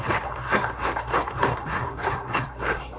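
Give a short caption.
Electric sewing machine top-stitching through vinyl, running in five short runs with brief pauses while the work is turned around a curve: a motor hum under evenly spaced needle strokes. The strokes are slow and distinct in the first runs and come faster in the later ones.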